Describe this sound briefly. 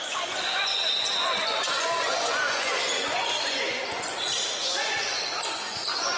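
A basketball game on a hardwood gym court: a basketball bouncing, sneakers squeaking in many short chirps as players cut and stop, and players' and spectators' voices in a large, echoing gym.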